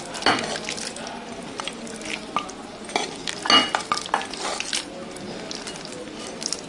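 Metal spoon scraping thick mutton curry out of a cooking pan into a glass bowl: soft scrapes and clinks, with two sharper knocks about half a second in and about three and a half seconds in.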